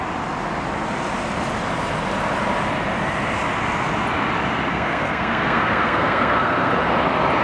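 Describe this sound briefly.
Jet engines of an Airbus A330-300 airliner on final approach.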